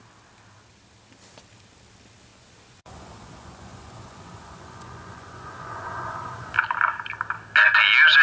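CB radio PA system through a bullhorn speaker: a faint hum at first, then a sound that swells from about three seconds in, and a loud, tinny, narrow voice coming through the horn for the last second and a half.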